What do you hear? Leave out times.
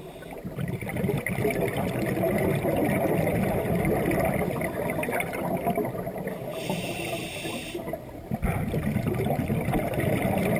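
Scuba diver breathing through an open-circuit regulator, muffled.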